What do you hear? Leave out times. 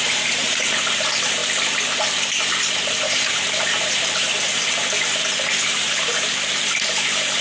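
Aquarium filter running in a turtle tank: a steady splash and trickle of water over a low motor hum, with a few sharp clicks.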